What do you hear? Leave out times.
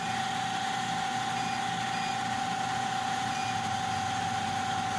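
Bao Yuan Tong CNC laser cutting machine running through a cut: a steady mechanical hum with a constant high whine.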